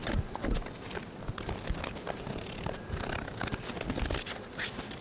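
Scattered light clicks, taps and scraping rustles of hands handling test equipment on a workbench, with a few sharper knocks in the first second.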